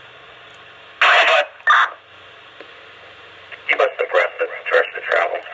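Police radio traffic from a mobile two-way radio's speaker: an open channel hissing steadily, two short loud bursts of noise about a second and a half and one and a half seconds in, then clipped radio voices from about three and a half seconds in.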